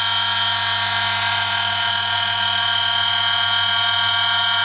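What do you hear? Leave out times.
Electric motor of a homemade oil friction tester running steadily while its spinning shaft rubs metal on metal against a test sample loaded by 1 kg through a lever arm, in Castrol Edge Turbo Diesel 5W-40 oil. It gives a loud, unchanging whine with several high tones over a low hum.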